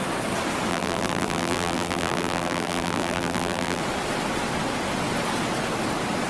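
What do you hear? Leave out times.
A shallow creek babbling steadily over stones and small riffles.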